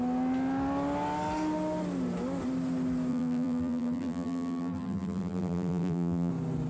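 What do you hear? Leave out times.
Sport bike engine running under way.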